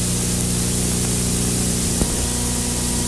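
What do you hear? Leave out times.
Steady hiss with a low, even hum from an old videotape recording.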